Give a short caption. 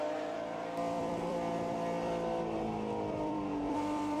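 BMW M3 race car's engine under hard driving, its pitch climbing and falling again and again as it accelerates, shifts and brakes.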